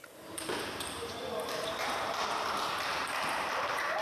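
Table tennis rally: a celluloid ball being struck back and forth, sharp pings of ball on bat and table at about two a second, over a background murmur of voices.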